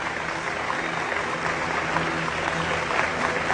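Audience applauding, a dense patter of many hands clapping that grows slightly louder toward the end.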